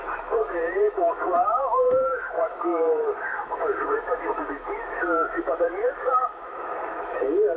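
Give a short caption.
Voices received on a Yaesu FT-450 transceiver on the 27 MHz CB band in upper sideband: continuous single-sideband radio speech, thin and cut off below and above the voice range.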